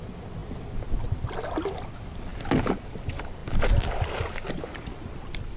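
A landing net sloshing through water and a hooked fish splashing at the surface as it is netted, in several irregular splashes. The loudest is a sharp splash about three and a half seconds in.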